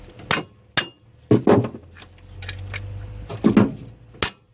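Several sharp, irregularly spaced metallic knocks and clinks from a socket wrench on the alternator's seized output-terminal nut, as the wrench is shock-loaded with sudden jerks to try to crack the nut loose.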